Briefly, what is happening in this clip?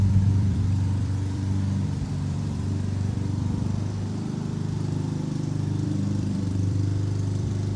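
Lawn mower engine running steadily, its pitch shifting a little now and then.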